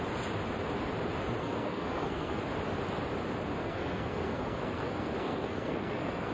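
Steady, loud rush of a waterfall's falling water, an even noise with no breaks that cuts off suddenly at the end.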